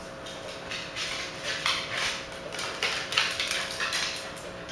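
A corgi's claws clicking and tapping irregularly on a tiled floor as it trots about, with a louder sharp click right at the end.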